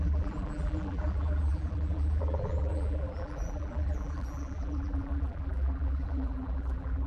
all the mornings of the ... - apr 19 2013 fri